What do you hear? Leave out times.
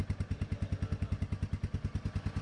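Royal Enfield Meteor 350's single-cylinder J-series engine idling steadily through its stock silencer, an even, rapid beat of firing pulses. It runs smoothly, a sound the owner calls very refined.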